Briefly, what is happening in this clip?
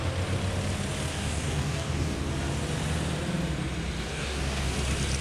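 Vintage car engines running as the cars drive slowly past one after another, a steady engine noise that rises and falls in pitch as each car comes and goes.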